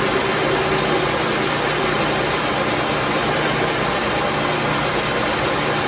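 Logan 922 metal lathe running steadily at a slowed spindle speed, a constant hum of motor and drive, during a grooving cut on a spinning steel shaft.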